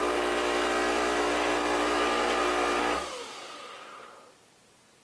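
Nespresso Vertuo's water pump running with a steady buzz as the storage cycle pumps the last water out of the system into the bowl. It cuts off suddenly about two and a half seconds in as the cycle ends, and a softer sound fades away over the next second or so.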